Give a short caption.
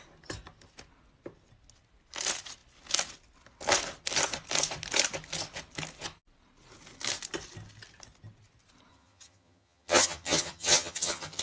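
Slime being pressed and squished by hand.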